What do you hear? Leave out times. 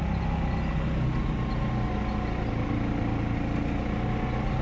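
Honda Pioneer 520 side-by-side's single-cylinder engine running steadily, its pitch shifting slightly a few times.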